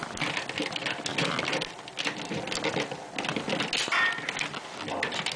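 Plastic Lost in Space robot toy being handled: a fast, irregular run of clicks and rattles as its arms and head dome are moved by hand.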